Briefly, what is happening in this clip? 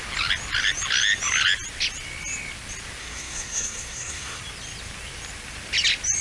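Wild birds calling: short high chirps repeat throughout.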